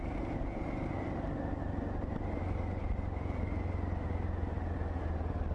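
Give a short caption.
Yamaha MT-03's 660 cc single-cylinder engine running steadily as the motorcycle cruises along a street, heard from the rider's seat.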